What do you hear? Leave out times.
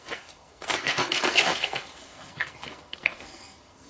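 Water sloshing and rattling in a plastic squeeze bottle of barbecue sauce, shaken hard to rinse the last sauce out, in three quick bouts.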